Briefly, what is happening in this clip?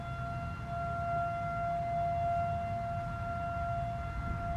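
Federal Signal 2001-SRN outdoor warning siren sounding its steady alert tone: one held pitch, swelling and fading gently in loudness.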